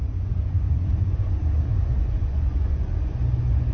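Loud, steady low rumble from a themed ambient soundtrack playing over loudspeakers, with a deeper hum coming in near the end.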